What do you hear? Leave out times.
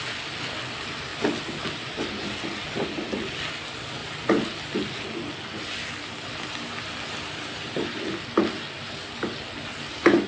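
Onions and minced meat sizzling in hot oil in a metal wok, stirred with a wooden spoon that knocks and scrapes against the pan.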